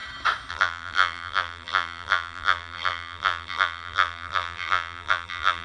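Sound-decoder steam chuffs from an HO scale Bachmann Norfolk and Western 2-8-0 Consolidation with a Soundtraxx Tsunami 2 decoder, played through its megabass speaker while the model locomotive runs. The exhaust beats come in an even rhythm of about two and a half to three chuffs a second.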